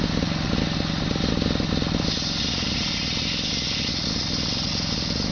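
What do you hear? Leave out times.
A diesel engine belt-driving a table circular saw, the blade whining in several stretches as it cuts through coconut timber.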